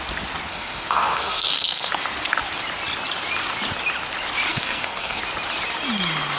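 Pasture sounds during a cow's calving: a steady high hum with scattered small rustles and clicks, and a brief louder rasp about two seconds in. Near the end the labouring cow gives a short low moan that falls in pitch and then holds.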